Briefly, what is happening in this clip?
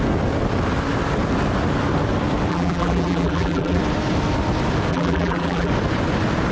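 Kawasaki Ninja ZX-10R's inline-four engine running at a steady highway cruise, its pitch nearly constant, under heavy wind rushing over the microphone.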